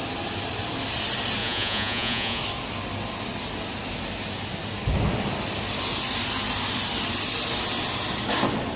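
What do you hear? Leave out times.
Plasma cutting torch cutting a steel pipe.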